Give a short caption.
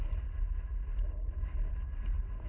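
Small outrigger fishing boat's engine running steadily under way, with a constant low rumble and a steady hum, mixed with wind and water rushing past the hull.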